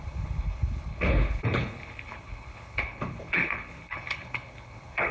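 Several clunks and clicks from a Toyota Tacoma pickup's door and hood as the hood is released, lifted and propped open, the loudest clunk about half a second in and a quick run of clicks near the end.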